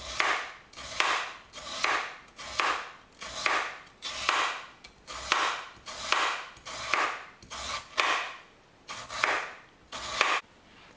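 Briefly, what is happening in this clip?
Hand food preparation with a kitchen utensil: rhythmic rasping strokes.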